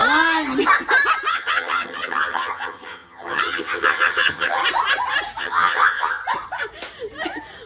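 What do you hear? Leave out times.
Several girls laughing together in excited waves.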